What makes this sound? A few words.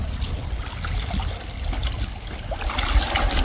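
water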